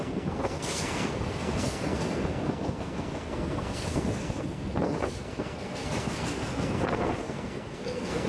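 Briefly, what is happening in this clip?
Freight train of loaded steel flatcars and gondola cars rolling past close by.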